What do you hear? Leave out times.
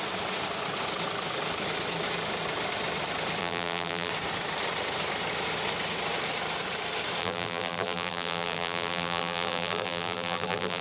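John Deere 5310 tractor's diesel engine running steadily under load, driving a tractor-mounted sugarcane cutter through standing cane.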